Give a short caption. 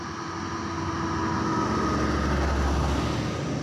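A truck passing close by on the road.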